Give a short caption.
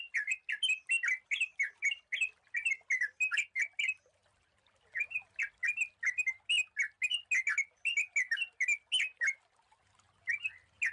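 Yellow-vented bulbul (trucukan) singing.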